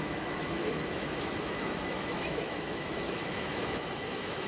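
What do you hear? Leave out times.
Class 377 electric multiple unit pulling away from the platform: steady rumble of the train running on the rails, with a constant high tone.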